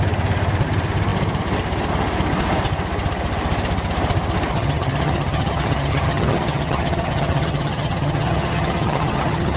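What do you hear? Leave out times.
Old two-cylinder stationary diesel engine running steadily at idle, with an even, fast firing beat.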